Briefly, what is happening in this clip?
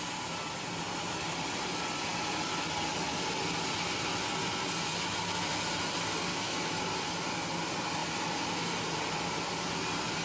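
Large vertical band sawmill running steadily, its blade cutting lengthwise through a big trembesi log on the carriage.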